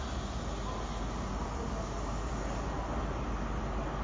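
CrossCountry Intercity 125 (Class 43 HST) moving alongside the platform, its diesel power car giving a steady, deep rumble and hum.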